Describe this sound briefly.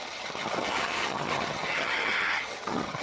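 Nylon fabric rustling and swishing as a stuff sack is handled and gear is pulled from it, in uneven bursts.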